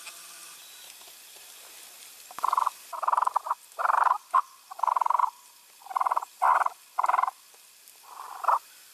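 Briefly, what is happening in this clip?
Hunter's turkey call sounding a long run of loud, short hen-turkey yelps in uneven groups.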